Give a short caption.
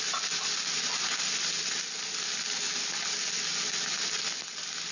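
Canned tuna sizzling in hot canola oil in a cast iron skillet at searing heat.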